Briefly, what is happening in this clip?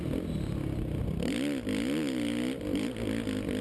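2013 Suzuki RM-Z450's single-cylinder four-stroke motocross engine, heard on board while riding. It revs hard and falls off again and again.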